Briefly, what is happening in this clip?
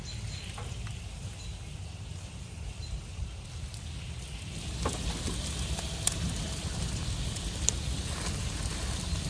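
Freshly lit wood fire crackling with scattered sharp pops.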